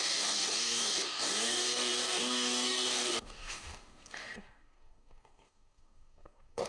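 A Ninja single-serve blender runs steadily, blending a smoothie with frozen fruit. Its motor pitch dips briefly about a second in and recovers, and the motor cuts off about three seconds in. Quieter handling clicks follow, then a short, louder burst of noise near the end.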